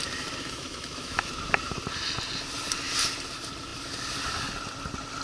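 Small boat motor running steadily, with wind rumbling on the microphone. Two sharp clicks about one and a half seconds in.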